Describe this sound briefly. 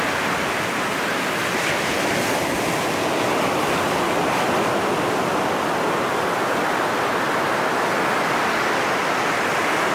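Ocean surf breaking and washing over rocks, a steady rushing that slowly swells and eases, with some wind on the microphone.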